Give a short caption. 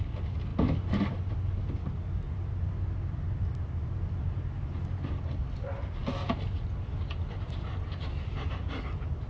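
A dog panting over a steady low rumble, with a few short, sharp clicks scattered through.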